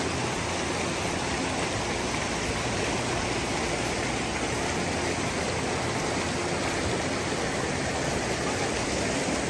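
Glacial meltwater stream rushing fast over rocks and gravel, a steady churning rush of water.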